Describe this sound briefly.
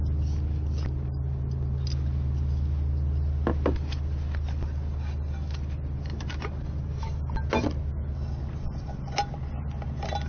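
Scattered clicks and light clatter of a small gas canister camping stove and cook pot being handled and assembled on a folding table, over a steady low hum.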